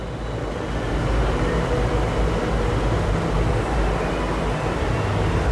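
Steady low rumble of background noise that swells slightly about half a second in and then holds even, with no clear strikes or rhythm.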